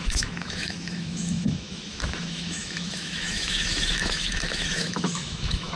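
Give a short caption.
Plastic kayak on the water: soft water noise and small movements, over a faint steady hum.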